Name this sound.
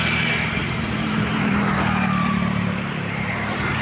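motorcycle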